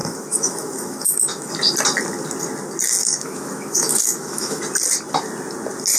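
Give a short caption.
Kitchen shears snipping through a raw chicken along its backbone, cutting through the rib bones.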